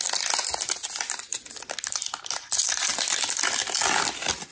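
Plastic wrapper of a Topps Gypsy Queen baseball card pack crinkling as it is torn open by hand along its crimped seam. The loudest rip comes about four seconds in.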